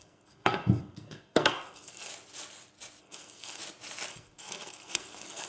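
A few sharp knocks on the worktop about half a second in, then plastic cling film crinkling and rustling as the chilled dough is unwrapped by hand.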